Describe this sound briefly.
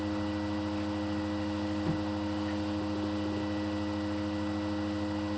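A steady hum holding several fixed pitches.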